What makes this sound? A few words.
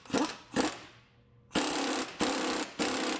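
impact wrench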